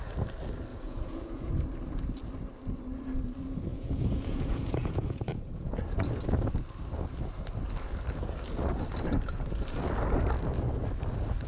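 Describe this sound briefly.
Mountain bike riding over a dirt trail, rattling and knocking over bumps, with heavy wind buffeting the microphone throughout.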